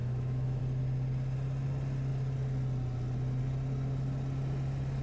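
Pickup truck driving at a steady cruising speed, heard inside the cab: a loud, constant low engine drone over road and wind noise, with no change in revs.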